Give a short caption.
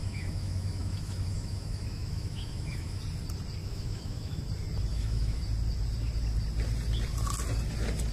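Outdoor ambience: a steady high-pitched insect drone.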